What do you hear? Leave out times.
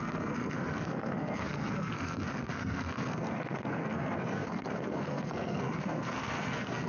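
Kawasaki KLE 250 motorcycle being ridden, its engine running under heavy wind noise on the microphone.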